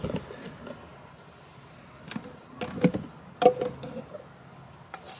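Glass jars being handled in a plastic storage box: scattered knocks and clinks, a few with a short glassy ring, about midway through.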